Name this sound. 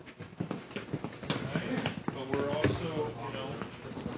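voices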